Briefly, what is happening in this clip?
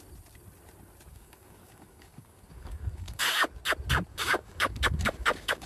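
Hoofbeats of a saddled horse trotting on a lunge line over grass.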